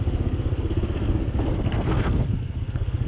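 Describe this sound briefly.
Dirt bike engine running hard while riding.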